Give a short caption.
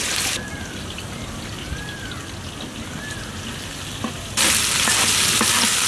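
Diced vegetables sizzling as they fry in oil in a large metal pot.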